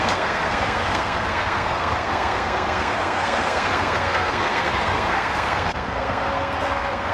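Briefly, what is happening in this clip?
Steady, noisy mechanical roar of heavy machinery, with a few faint knocks.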